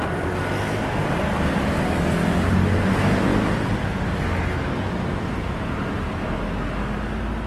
Traffic Noise, Sony ECM-MS907, Sony Hi-MD MZ-RH1 (SoundMap20120329- 26)